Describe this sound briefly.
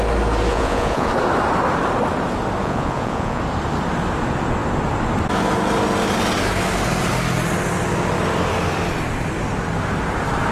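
City road traffic: cars and other vehicles driving past, a continuous wash of engine hum and tyre noise.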